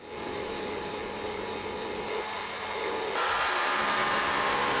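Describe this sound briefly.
Pneumatic chisel (air hammer) working sheet steel over plywood formers to press stiffening beads into a panel.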